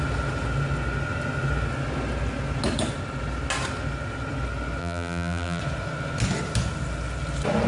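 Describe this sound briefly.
Steady low rumble with a faint high whine from a gas hob where a potato-and-meat fry and a pot of dal are cooking.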